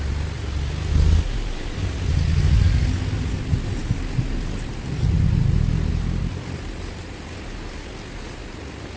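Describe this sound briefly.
Steady rushing of a fast river.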